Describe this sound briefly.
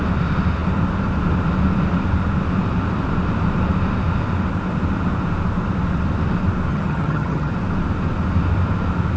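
Steady wind and road rumble while riding an Emmo Zone S electric motorcycle.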